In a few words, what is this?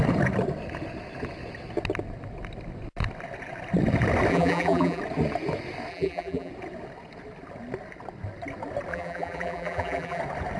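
scuba bubbles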